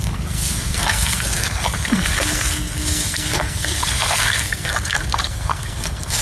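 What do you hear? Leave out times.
Hands digging and scooping in wet mud and shallow water: irregular squelches, small splashes and trickles.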